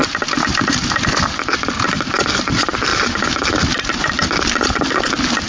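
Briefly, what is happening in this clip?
Mountain bike descending a rough forest trail, rattling and clattering without a break as the tyres run over dirt, roots and stones.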